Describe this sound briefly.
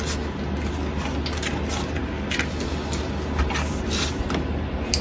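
Bull terrier puppies' paws and claws scrabbling on the wooden floor of their pen: faint, scattered light clicks and scratches over a steady low hum.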